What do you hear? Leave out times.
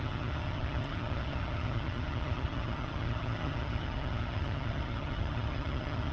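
Heavy semi truck diesel engines idling steadily.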